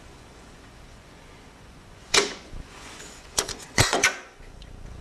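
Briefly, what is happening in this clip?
Sharp clicks and knocks of hands working the handlebar controls and fittings of a 1970 Moto Guzzi Ambassador motorcycle: scattered single strikes.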